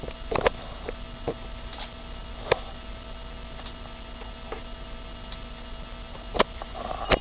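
Steady electrical hum with a few sharp clicks scattered through, the loudest pair close together near the end.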